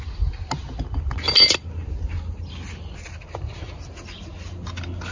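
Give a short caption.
Wooden bookbinder's plough being handled and assembled: scraping and rubbing of wood and metal parts with scattered sharp clicks.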